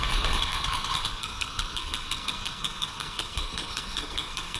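Airsoft electric gun (AEG) firing a long full-auto burst: a rapid, even clatter of about ten shots a second over a steady gearbox whine, starting sharply just after the start.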